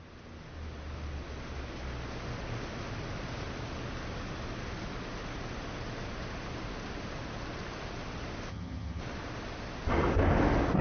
W 135th St, New York, NY, USA - Harlem Thunder
Louder than usual thunder (due to a thermal inversion condition) triggers distant car alarms during a quiet morning in Central Harlem, NYC. Raining and ~52 degrees F. Tascam Portacapture X8, X-Y internal mics facing north out 2nd floor apartment window, Gutmann windscreen, Gitzo tripod. Normalized to -23 LUFS using DaVinci Resolve Fairlight.